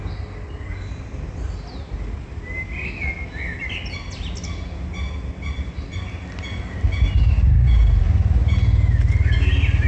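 Woodland birds singing, with many short chirps and trills. About six and a half seconds in, a loud low rumble sets in under the birdsong.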